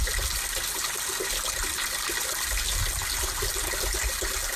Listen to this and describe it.
Soundscapes > Nature
Collecting first rain water into buckets
Collecting water in buckets
field-recordings, water